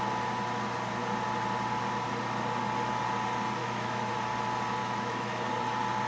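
Wood lathe running at a steady speed, spinning a resin pen blank on its mandrel: a steady motor hum with a constant whine.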